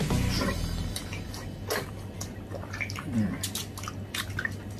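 Close-up chewing and biting of food, with scattered wet mouth clicks and smacks; one sharper click about two seconds in.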